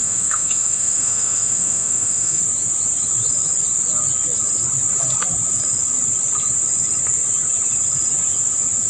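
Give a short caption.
Steady, high-pitched drone of insects, unbroken.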